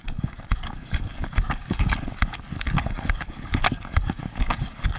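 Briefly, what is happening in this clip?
A Gordon Setter running flat out on wet sand, heard from a camera on her collar: her paws thud in a fast, even rhythm, and the camera jolts with each stride.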